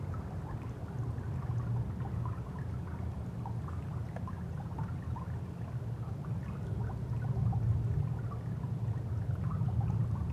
Jackson Marsh State Wildlife Area, Wisconsin, USA - Jackson Marsh - Site of July 2012 fuel pipeline leak
Gurgling creek beneath massive temporary timber roadway, constructed atop frozen marsh. Pipeline leak repair to start this week. The site still smelled of gasoline, of which 54,600 gallons spilled in July 2012. Buckeye LLP owns this line, which runs from East Chicago, Indiana, to Milwaukee and Green Bay. Pipeline contains gasoline, jet fuel, and diesel lines.
Wisconsin, United States of America